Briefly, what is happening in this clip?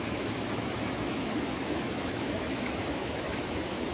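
Steady rushing of a mountain stream: an even, unbroken hiss of running water.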